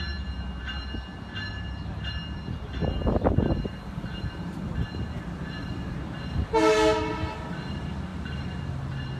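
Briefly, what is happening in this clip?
Long Island Rail Road diesel train of bilevel coaches pulling out of a station.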